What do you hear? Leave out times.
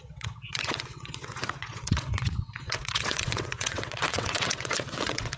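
Plastic snack packet crinkling as it is turned and squeezed in the hand, in an irregular run of rustles.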